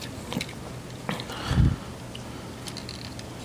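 Hard plastic parts of a Takara Tomy Masterpiece MP-19 Smokescreen transforming robot figure being handled and forced: a scraping rustle, a few small clicks, and a dull thump a little past a second in.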